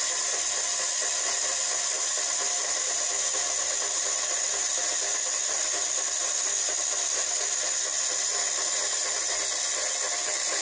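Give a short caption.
Drive mechanism of a tinplate model paddle steamer running, turning the brass paddle-wheel shaft with a steady, unbroken mechanical whirr.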